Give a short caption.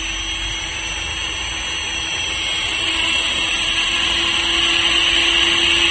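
Electric Tarot 450 Sport RC helicopter in flight: a steady high-pitched whine from its motor and drive gears over the rush of the rotor blades, swelling and fading as it passes near and moves away.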